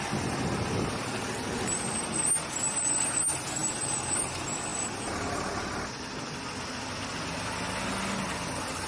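Heavy goods trucks running as a convoy moves off, a steady engine and road noise. A thin, high squeal comes and goes for a second or two starting about one and a half seconds in.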